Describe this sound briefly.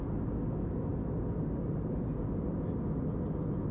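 Steady cabin noise of an Airbus A320neo in flight, heard inside the cabin: an even, deep rush of engine and airflow noise, with a faint steady tone running through it.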